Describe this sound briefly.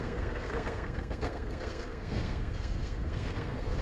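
Electric mountain bike, a 2019 Giant Trance E+ 2, riding fast downhill on a dirt trail. Steady wind noise on the microphone and tyre rumble, with a constant run of small clicks and knocks as the bike rattles over rough ground.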